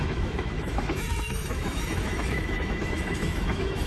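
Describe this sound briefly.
Norfolk Southern coal hopper cars rolling past on steel wheels: a steady rumble with clickety-clack clicks and a faint high wheel squeal that comes and goes.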